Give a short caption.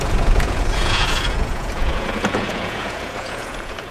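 A pickup truck's low rumble.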